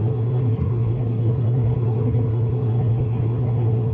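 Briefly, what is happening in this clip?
Supercharged Holden VX Clubsport 5.7-litre V8 running loud on a chassis dyno, held at a steady speed.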